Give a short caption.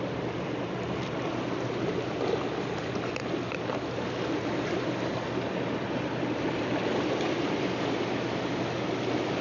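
Steady rush of churning tailwater flowing out below a dam, with a few faint clicks.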